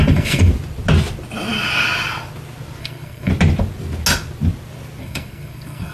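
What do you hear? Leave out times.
Irregular clicks, taps and scrapes of hands and a small hand tool working at a ceiling light fixture during a bulb change, coming in clusters.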